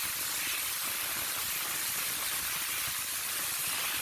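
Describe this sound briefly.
Steam car-wash wand jetting steam onto a car's wheel and tyre: a steady, unbroken hiss.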